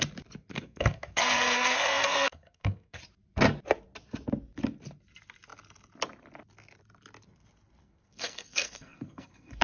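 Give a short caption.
A string of food-prep handling sounds: thunks, clicks, knocks and scrapes of utensils and food on a wooden board.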